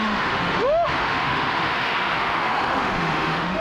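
Nissan 350Z's V6 exhaust running loud at high revs close by, cutting in abruptly just after the start; the revs dip and climb again near the end.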